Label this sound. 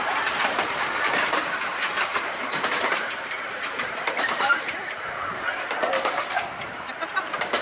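train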